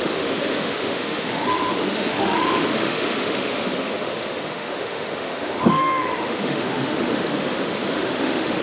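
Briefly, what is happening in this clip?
Sea surf washing steadily on a shingle and sand beach.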